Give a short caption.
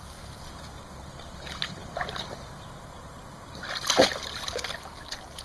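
Water splashing and sloshing in irregular short bursts.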